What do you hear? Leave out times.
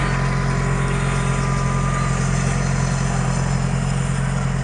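John Deere compact tractor's diesel engine running at idle.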